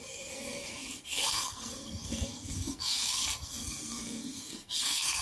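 Razor blade scraping dried paint off window glass: faint scraping strokes, about three, roughly two seconds apart.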